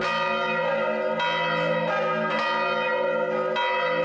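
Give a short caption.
Three swinging church bells ringing together in full peal (volée).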